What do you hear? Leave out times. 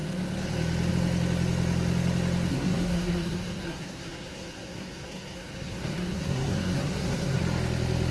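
Toyota Land Cruiser 4x4 engine working under load as the truck crawls through a deep muddy rut.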